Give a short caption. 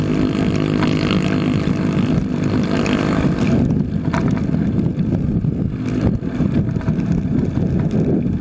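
Steady wind buffeting and road rumble on a bicycle-mounted camera's microphone while riding along a highway, with traffic alongside.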